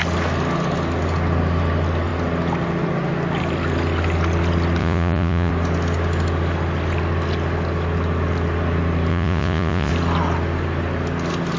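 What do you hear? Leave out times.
A boat engine running steadily: a low, even hum that dips briefly a few times.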